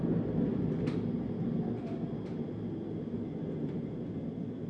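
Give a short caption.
Leoliner tram rolling over points, heard from inside the vehicle: a steady low rumble from the wheels on the rails that slowly fades, with a few sharp clicks as the wheels cross the switch.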